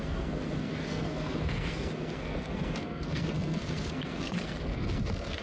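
Wind buffeting the microphone over the sea, with a steady wash of water below and a faint low hum underneath; a few small clicks near the end.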